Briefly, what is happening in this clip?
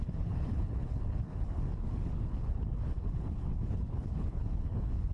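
Wind noise from the airflow over a camera microphone mounted on a hang glider in flight: a steady, loud, low rushing with no engine or beeps.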